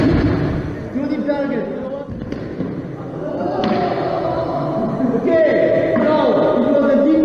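Thuds and knocks of a sword-sparring bout on a wooden hall floor: stamping footwork, with a sharp knock at the very start and further knocks at about two and three and a half seconds in. Voices call out over it.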